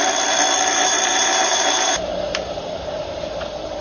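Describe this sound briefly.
Shop power-tool work cut together: a pneumatic cut-off tool whines, its pitch sagging and recovering as it cuts steel.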